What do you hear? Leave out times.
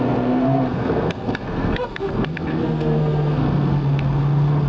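Turbocharged Skoda Fabia vRS engine heard from inside the cabin while driving on track, running at steady revs.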